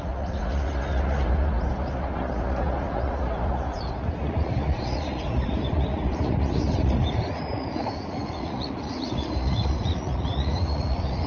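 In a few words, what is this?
bird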